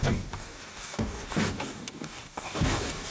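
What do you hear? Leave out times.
Someone crawling through the cramped back seat of a 1997 Ford Mustang: clothing scuffing against the upholstery and trim, with a series of irregular dull knocks and bumps.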